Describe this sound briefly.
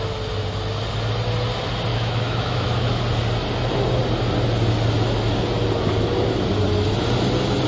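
Heavy vehicle engine running under load on a steep climb, a steady low drone with a wavering higher whine above it, growing gradually louder.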